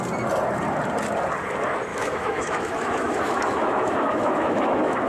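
Jet engine noise from two Kawasaki T-4 jet trainers flying by in formation: a loud, steady rushing sound that swells slightly near the end.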